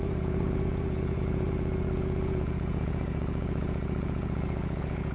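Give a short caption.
Ducati Multistrada 1200S's L-twin engine running steadily while the bike is ridden.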